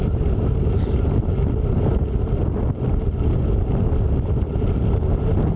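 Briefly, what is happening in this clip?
Wind buffeting the microphone of a handlebar-mounted camera on a moving bicycle: a steady, loud rumble of wind noise.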